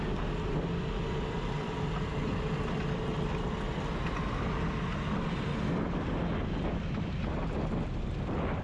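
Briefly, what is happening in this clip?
Road traffic heard from a moving bicycle: a steady low rumble of road and engine noise.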